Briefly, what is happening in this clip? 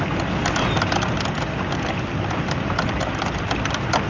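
Steady rain hiss with raindrops tapping irregularly on the window glass.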